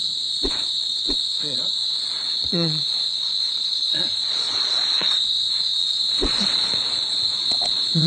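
Steady, high-pitched chirring of night insects, unbroken throughout. Short voice sounds break in now and then, with a sharp click about six seconds in and a voice starting near the end.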